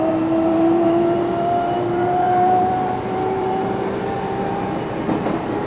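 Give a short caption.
JR Kyushu 813 series electric train's inverter-driven traction motors as it pulls away.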